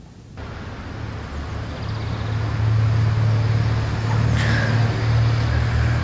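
Low rumble of traffic that comes in suddenly about half a second in, grows louder over the next two seconds, then holds steady.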